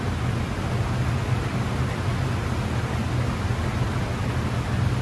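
Artificial indoor waterfall: water cascading over rockwork into an aquarium pool, a steady rushing splash with a low hum underneath.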